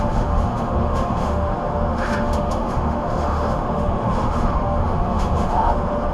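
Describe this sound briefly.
A steady low rumble with a constant hum, over faint children's voices and light clicks from kids bouncing on a backyard trampoline.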